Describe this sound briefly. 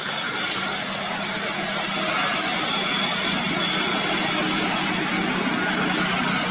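Steady outdoor background noise with a low hum and a few faint clicks.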